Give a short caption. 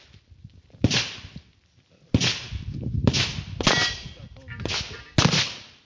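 Makarov pistol fired in strings.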